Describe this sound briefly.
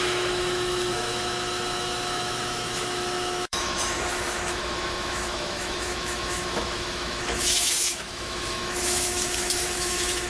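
Electric hydraulic power units of a motor-recycling machine running with a steady hum and a constant tone.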